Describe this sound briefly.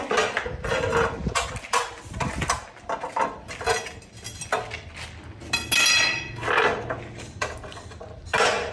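Manual rail tile cutter working on glazed tiles. The cutting wheel scrapes along the tile surface in several short strokes, mixed with knocks and clacks of tiles and the cutter handle against the wooden base, and a tile snaps along its score line.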